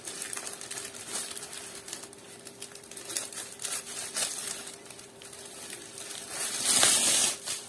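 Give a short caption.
Packaging being crinkled, rustled and torn open by hand: an irregular run of crackling handling noise.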